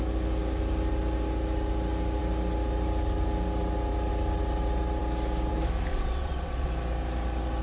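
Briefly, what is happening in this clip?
A steady electrical hum.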